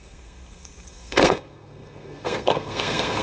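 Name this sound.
inflatable tube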